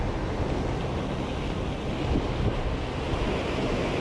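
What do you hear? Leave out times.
Sea waves washing and breaking against a concrete jetty in several surges, with wind buffeting the microphone.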